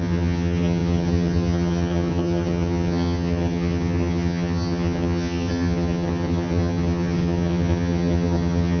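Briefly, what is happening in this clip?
Freight train cars, tank cars and covered hoppers, rolling past over a level crossing: a steady, loud noise of wheels on rail.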